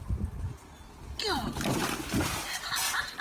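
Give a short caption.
A sudden crash and clatter.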